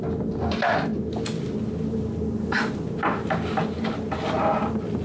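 A few light knocks and clatters from a toy dollhouse being handled on a kitchen counter, the sharpest about a second in and several more around three to four seconds in, over a low steady hum.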